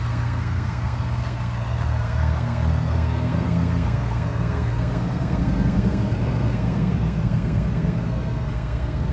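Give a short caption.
Ford FPV GT Cobra's Boss 302 V8 engine idling steadily with the bonnet open.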